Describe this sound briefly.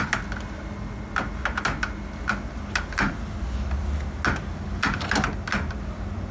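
A cat's claws hooking into and pulling at the mesh of a screen door as it climbs and hangs on it: irregular sharp clicks, some in quick pairs and clusters.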